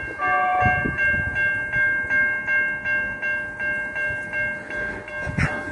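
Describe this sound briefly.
Pacific National diesel freight train approaching.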